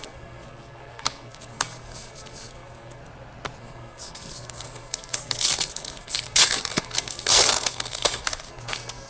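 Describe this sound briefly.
Trading cards handled and flicked through one by one, making scattered short clicks and snaps.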